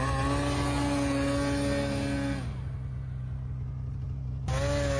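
Polaris RMK Khaos two-stroke mountain snowmobile revving hard and holding on the throttle as it climbs a steep slope, then backing off for about two seconds and revving up again near the end. A steady low engine drone runs underneath.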